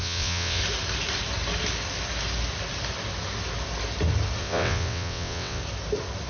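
Blended onion, garlic, ginger and green chilli paste hitting hot oil in a wok, setting off a sudden, loud sizzle that carries on steadily as it fries. A few short knocks come in the second half, as a spatula scrapes the paste out of the blender jug.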